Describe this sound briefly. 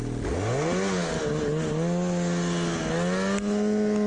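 Ski-Doo Summit snowmobile's 800 E-TEC two-stroke twin with an MBRP exhaust idling steadily.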